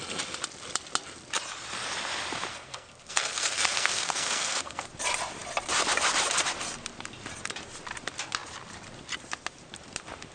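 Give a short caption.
Camp cooking sounds: many sharp clicks and knocks throughout.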